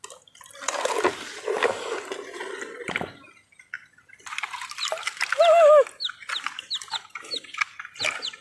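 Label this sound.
chick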